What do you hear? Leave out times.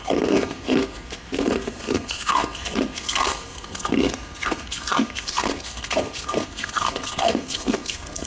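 Biting and chewing solid ice: repeated sharp cracks and crunches as pieces snap off a clear ice block and are chewed, coming in irregular clusters with a couple of short quieter pauses.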